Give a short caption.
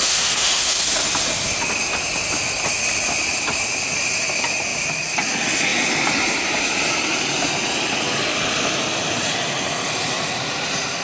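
Miniature 15-inch gauge steam locomotive venting steam.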